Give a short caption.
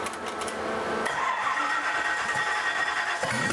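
Freshly rebuilt Chevrolet 327 small-block V8 being cranked by its starter on a cold first start with the choke set.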